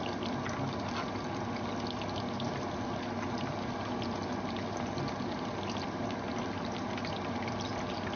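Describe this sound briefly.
Aubergine slices shallow-frying in hot oil in a pan: a steady sizzle full of small crackles and pops.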